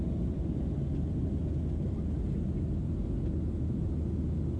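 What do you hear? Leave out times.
Cabin noise of a Boeing 737 airliner on its takeoff roll: jet engines at takeoff power and the runway rumble making a steady, even low roar.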